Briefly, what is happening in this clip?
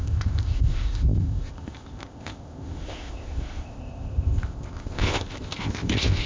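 Close handling of a fishing rod and spinning reel aboard a kayak: scattered small clicks and knocks.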